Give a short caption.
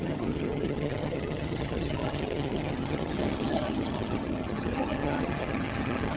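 City street ambience: a steady low rumble of traffic and idling vehicles.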